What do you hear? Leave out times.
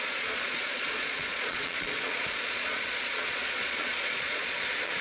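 BR Standard Class 8 Pacific No. 71000 Duke of Gloucester, a three-cylinder steam locomotive, pulling away from a station with a steady, loud hiss of steam escaping around its cylinders as it starts the train.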